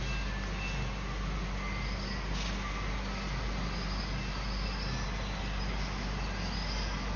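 Steady outdoor background noise with a low hum, scattered faint short high chirps, and a single brief crack about two and a half seconds in.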